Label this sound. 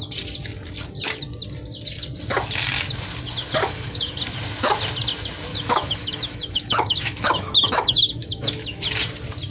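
chicken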